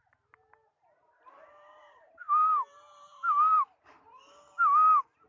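A bird calling close by: softer warbled notes, then three loud, identical calls about a second apart, each a short whistle-like note that dips and hooks in pitch.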